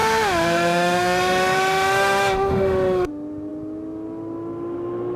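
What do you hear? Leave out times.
Porsche 991 GT3's flat-six engine through an Evolution MotorSports stainless exhaust and headers, accelerating hard through quick upshifts: the exhaust note climbs, drops at each shift and climbs again.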